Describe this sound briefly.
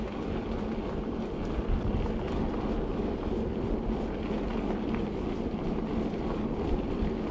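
Bicycle riding along a trail: steady tyre rumble with small clicks and rattles, and wind rumbling on the microphone.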